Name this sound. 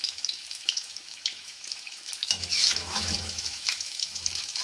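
deep frying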